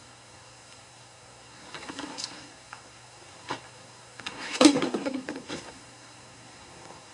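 Handling noises of a plastic model railway coach body: light rubbing, a sharp click, then a louder clatter of plastic knocking on the track about four and a half seconds in as it is picked up, over a faint steady hum.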